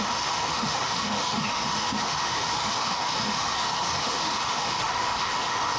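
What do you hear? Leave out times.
A faint steady hum.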